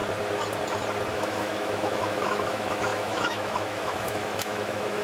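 A steady mechanical hum with an even hiss, a machine running, with a few faint light clicks on top.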